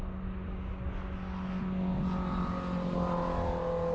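A motor vehicle's engine passing on the road, its pitch rising and then falling slightly toward the end, over a steady low hum.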